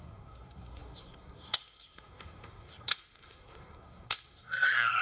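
A hatchet chopping firewood: three sharp separate strikes, about a second and a half apart. Near the end a loud, high-pitched cry of about a second rings out.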